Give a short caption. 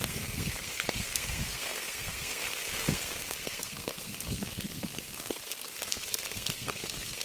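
Steady rain falling on a wet path, puddles and fallen leaves, with many distinct drop ticks through an even hiss.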